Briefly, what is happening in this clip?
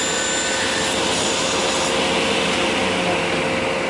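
Table saw with a 10-inch AlumiCut non-ferrous blade ripping a strip of 6061 aluminum plate.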